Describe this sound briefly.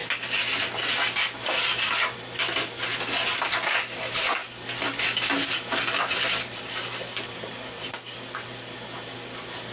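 Metal clinks and rattles as a belt is fitted on a homemade 2x72 belt grinder.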